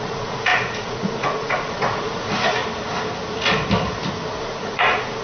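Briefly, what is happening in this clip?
Curved bentwood rocking chair frame pieces being handled and fitted together at a joint: irregular light wooden knocks and clicks.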